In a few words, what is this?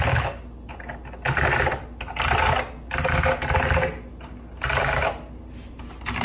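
mechanical keyboard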